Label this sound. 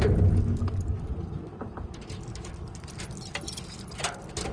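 car engine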